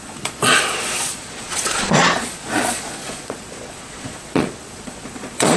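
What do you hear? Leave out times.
A screwdriver clicking and knocking against the metal of a car cassette head unit as stuck bracket screws are worked at. A few separate sharp knocks.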